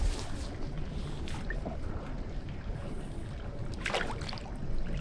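Landing net dipped into the river at the bank to release an asp, water sloshing and trickling through the mesh, with a short splash about three and a half seconds in.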